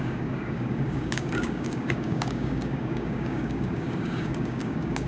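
Foil wrapper of a trading-card pack crackling a few times as fingers work the sealed end open, over a steady low hum.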